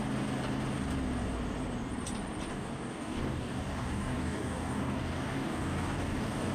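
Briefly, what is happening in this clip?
1979 Ford F150 pickup heard from inside the cab on the move.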